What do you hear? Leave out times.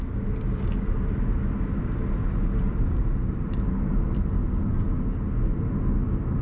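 Car on the move: a steady, loud engine and road rumble, with a few faint ticks above it.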